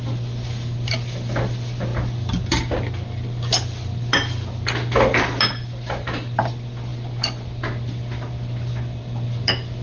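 Small ceramic bowls and utensils being handled and set down on a countertop: a scatter of separate light clinks and knocks at uneven intervals, over a faint steady low hum.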